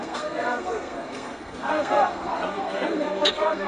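Indistinct voices of people talking quietly, with a faint click about three and a half seconds in.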